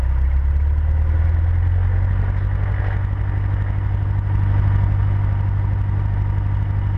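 Cessna 150's Continental O-200 four-cylinder engine running at low taxi power, heard from inside the cabin; its low drone steps up a little in pitch about half a second in and then holds steady.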